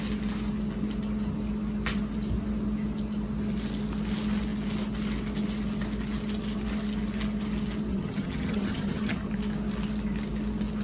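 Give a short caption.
Crinkling plastic wrap and seriously sticky packing tape being worked loose from a plastic-wrapped speaker, crackling, with a few sharp clicks and a steady low hum underneath.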